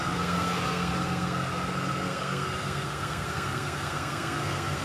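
A vehicle engine running steadily under an even rush of road noise, with a constant high whine over it.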